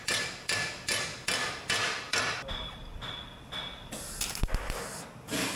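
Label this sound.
hammer and grinder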